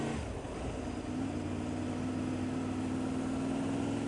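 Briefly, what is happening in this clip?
Honda VFR800's V4 engine running on the road at steady revs.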